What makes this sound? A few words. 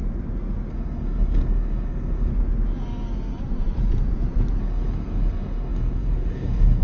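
baby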